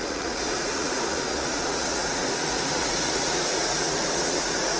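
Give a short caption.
Boeing 777-300's Rolls-Royce Trent 800 jet engines running at taxi power as the airliner rolls past: a steady rushing hum with a constant whine, holding an even level throughout.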